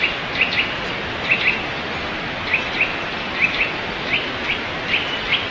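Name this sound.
bird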